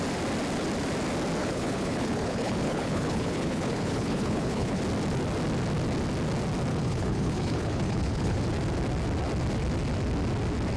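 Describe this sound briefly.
Flight sound of a two-stage high-power rocket (Loki M2550 booster staged to an Aerotech K700W sustainer), heard on board the sustainer: a continuous, very loud rushing noise of motor burn and air rushing past the airframe through boost and climb, with no distinct breaks.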